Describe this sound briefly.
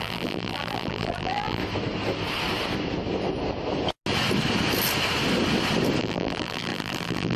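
Wind noise and rustling on the microphone.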